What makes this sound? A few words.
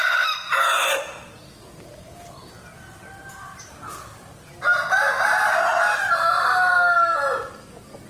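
rooster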